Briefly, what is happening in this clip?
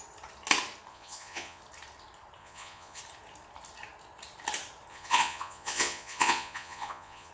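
Rottweiler chewing raw bone-in chicken pieces: irregular wet crunches and clicks of jaws and bone.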